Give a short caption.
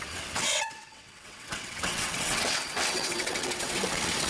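Ex-DB class 624 diesel multiple unit passing close by at low speed: engine running, with wheels clicking rapidly over rail joints and points.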